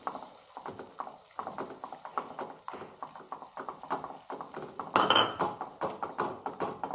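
Silicone spatula stirring fine semolina into hot water in a nonstick pan to break up lumps: quick, uneven tapping and scraping against the pan, with a louder clatter a little past halfway.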